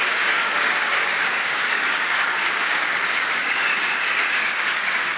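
Studio audience of many people applauding, a steady even clapping throughout.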